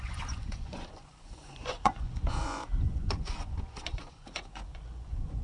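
Wind buffeting the microphone in an uneven low rumble, with scattered sharp clicks and knocks and a short rustling burst a little under two and a half seconds in.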